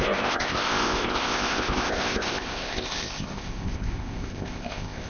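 Steady rushing of wind and sea water over a low steady hum, the rushing easing a little about three seconds in.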